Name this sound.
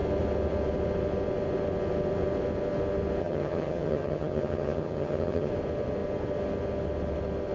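aircraft engine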